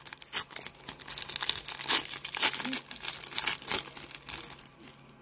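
A plastic trading-card pack wrapper being torn open and crinkled by hand: a dense run of crackles that dies away about five seconds in.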